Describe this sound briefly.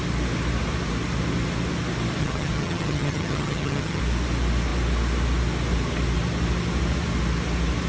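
A steady low mechanical hum with an even hiss, like a fan or air conditioner running.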